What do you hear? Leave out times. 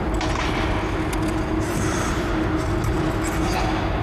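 Ice-rink room tone.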